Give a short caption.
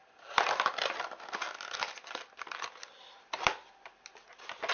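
Crinkling and rustling of plastic packaging being handled, with many small clicks and taps.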